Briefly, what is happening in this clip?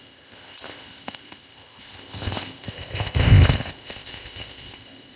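Sayaca tanager at a fruit feeder.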